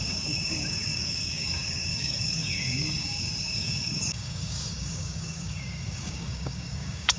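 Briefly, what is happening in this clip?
A steady, high-pitched insect drone holds at two fixed pitches over a low rumble of background noise, with a few short downward-sliding calls now and then.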